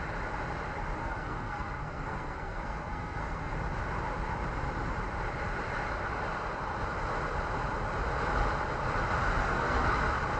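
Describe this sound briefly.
Steady wind rush and road noise from a moving ride.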